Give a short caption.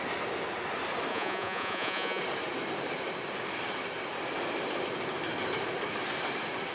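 Intermodal freight train of pocket wagons carrying semi-trailers rolling past close at speed, with a steady rumble and clatter of wheels on the rails.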